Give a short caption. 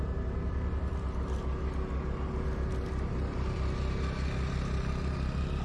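TVS Jupiter 125 scooter's single-cylinder engine running steadily under way, with heavy wind rumble on the chest-mounted camera's microphone.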